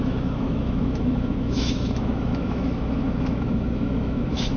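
Steady low drone of a Hcalory 5 kW diesel air heater running just outside the tent, with two brief rustling sounds, one about two seconds in and one near the end.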